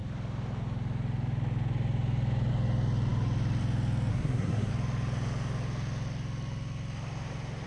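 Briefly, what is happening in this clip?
Surf washing on the shore.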